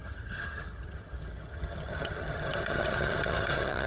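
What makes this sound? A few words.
skis on snow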